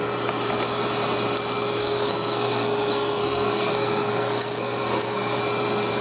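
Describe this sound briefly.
Cleartrak/Workhorse upright vacuum's motor running steadily with a whine, drawing suction through a tube held to the dust-filled brush housing.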